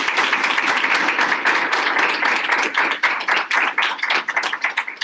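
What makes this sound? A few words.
audience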